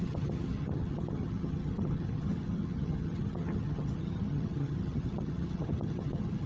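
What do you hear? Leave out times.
Passenger train running.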